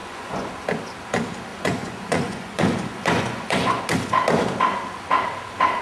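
Hammer blows at a steady pace of about two a second, the later ones ringing briefly with a clear tone.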